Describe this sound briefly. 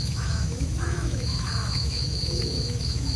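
An insect trilling steadily in a fast pulsed chirp.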